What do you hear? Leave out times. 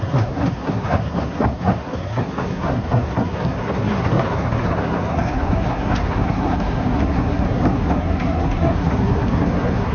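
Small stone jaw crusher running, its jaw clattering in a rapid, even rhythm as hand-fed rock is crushed.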